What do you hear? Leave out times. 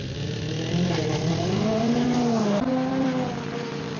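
Small petrol engine of lawn-care equipment running steadily, its pitch rising and falling in slow swells as the load on it changes.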